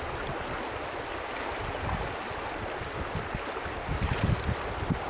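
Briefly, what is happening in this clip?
Shallow river running over a gravel bed, a steady rush of water.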